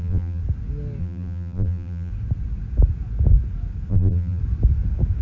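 Steady low rumble of an airliner cabin, with a dozen or so short, soft knocks at irregular intervals.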